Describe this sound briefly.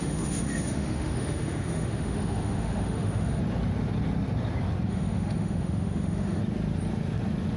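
Hitachi EX130 amphibious excavator's diesel engine running steadily as the machine travels on its pontoon tracks.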